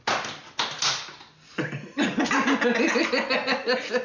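A person laughing hard: a few breathy gasps, then from about two seconds in a long run of rapid, pulsing laughter.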